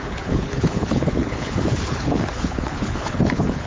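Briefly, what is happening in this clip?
Wind buffeting the microphone aboard a small sailboat under way, a gusting low rumble over the noise of the boat moving through the water.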